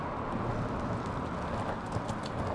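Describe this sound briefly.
Longboard wheels rolling over city pavement.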